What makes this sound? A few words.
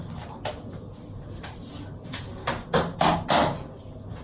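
handling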